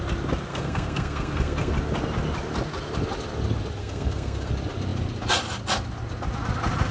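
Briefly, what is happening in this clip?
Single-cylinder D24 diesel engine of a three-wheeled công nông farm truck chugging steadily as it drives along hauling a load of sand.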